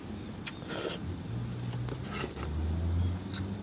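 A man eating with his hands: scattered small clicks of chewing and lip smacks, with one brief louder rush about a second in, over a steady high drone of insects. A low hum comes in about one and a half seconds in.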